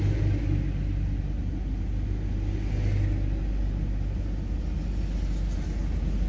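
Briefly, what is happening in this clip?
Steady road and engine rumble of a moving vehicle in traffic, heard from the vehicle itself.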